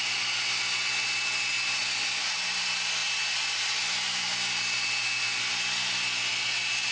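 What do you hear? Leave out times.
A 15 mm-throw dual-action polisher running steadily on car paint, compounding a test spot.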